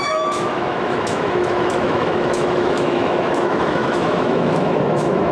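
Amtrak electric locomotive and its passenger cars passing close by on the platform track, wheels clicking over rail joints about twice a second over a steady rumble and hum. A brief high-pitched chirp sounds just after the start.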